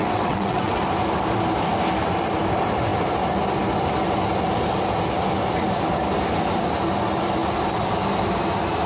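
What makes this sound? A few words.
deep frying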